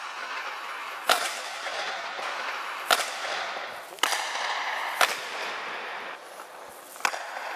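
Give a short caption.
Hockey stick blade hitting a puck on the ice.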